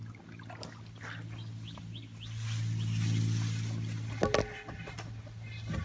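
Landing net being picked up and swung round, with one sharp knock about four seconds in and a couple of smaller knocks after it, over a steady low hum and faint birdsong.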